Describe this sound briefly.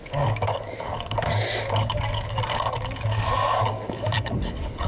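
Bicycle rattling and clicking as it is ridden over a cracked concrete path, with a steady low hum underneath.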